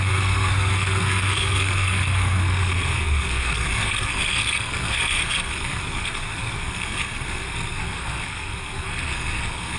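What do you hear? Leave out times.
Car driving along a road, heard through an outside-mounted action camera: a steady rush of wind and tyre noise.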